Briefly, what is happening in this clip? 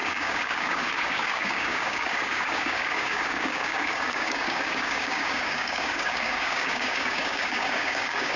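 Thin streams of a small waterfall falling from a height and splashing steadily onto a shallow stone-paved basin.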